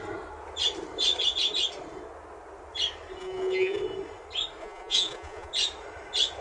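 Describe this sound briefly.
A small flock of pet budgerigars chirping and chattering, with many quick, overlapping high chirps and soft warbling between them.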